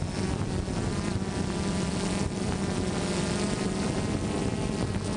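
DJI Phantom 2 Vision+ quadcopter's electric motors and propellers buzzing steadily in flight, picked up on the drone's own camera: an even hum with several held whining tones over a rough hiss.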